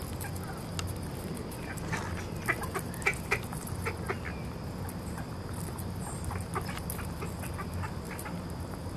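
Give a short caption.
Mallard ducks feeding on scattered popcorn: clusters of quick pecking clicks and a few short calls over a steady low hum.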